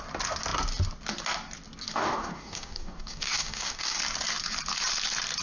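Foil wrapper of a baseball trading-card pack crinkling and tearing as it is handled and ripped open, a run of short crackles that gets busier in the second half.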